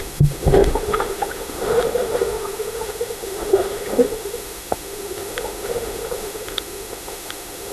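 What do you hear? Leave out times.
Muffled underwater sound picked up by a snorkeler's camera.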